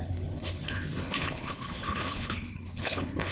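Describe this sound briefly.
Hands swishing and rubbing grapes in water in an aluminium pot: splashing with irregular clinks and clatter against the metal pot.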